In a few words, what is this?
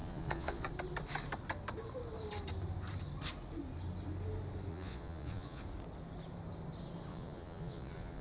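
clicks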